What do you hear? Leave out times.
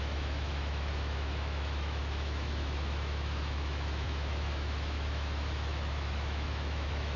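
Steady wind rush over a wing-mounted GoPro on a Cessna 172 in climbing flight, with the engine and propeller's constant low drone underneath.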